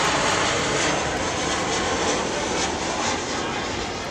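Airplane flying overhead: a loud, steady rushing noise that eases slightly near the end.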